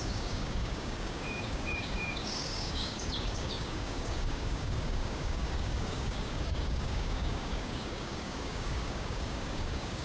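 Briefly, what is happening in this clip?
Outdoor nature ambience.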